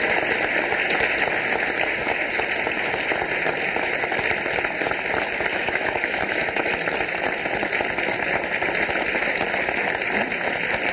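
Audience giving a standing ovation: dense, steady applause from many people clapping.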